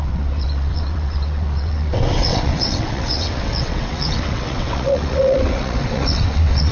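Small birds chirping in short, repeated high notes, with a low cooing call about five seconds in, over a steady low background rumble.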